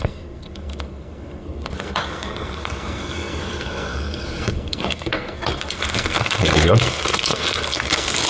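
Plastic shrink-wrap crinkling and tearing as it is worked off a sealed hockey card hobby box. It starts as scattered crackles and grows into a louder, denser crinkling toward the end.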